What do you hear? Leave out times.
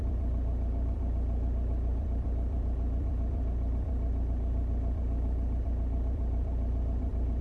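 Audi A4 B6's 1.9 TDI PD130 four-cylinder diesel idling, heard from inside the cabin: a steady low rumble that holds even throughout.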